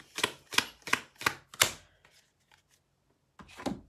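A deck of tarot cards being shuffled by hand: about six sharp card slaps in the first two seconds, roughly three a second, then a pause and one more slap near the end as a card goes down on the table.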